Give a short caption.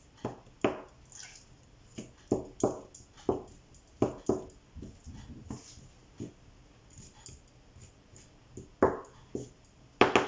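A metal spoon tapping and scraping as filling is spread over filo pastry, in irregular light clicks.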